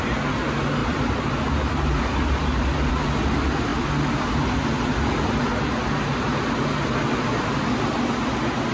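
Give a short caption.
Car engines running at low revs under a steady background of voices and traffic noise.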